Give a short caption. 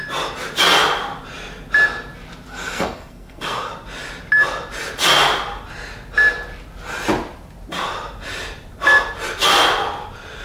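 Hard breathing of a man doing two-arm kettlebell jerks with a pair of 20 kg kettlebells.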